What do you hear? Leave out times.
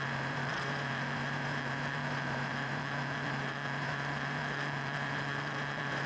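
Motorcycle engine holding a steady highway cruise, its drone staying at one pitch, with constant wind and road noise.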